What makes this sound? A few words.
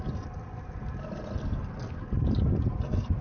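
livewell water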